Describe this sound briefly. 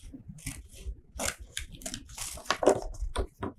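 Scissors snipping through paper sheets, mixed with the rustle of paper being folded and handled.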